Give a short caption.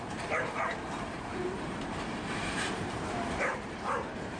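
Freight train of tank cars rolling slowly past, a steady rumble with wheels clattering over the rail joints.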